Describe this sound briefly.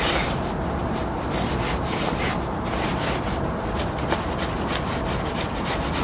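A garden machete drawn along a log like a drawknife, shaving off wood in many short, repeated scraping strokes to flatten the top of the log.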